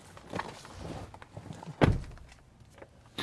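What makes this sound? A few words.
truck engine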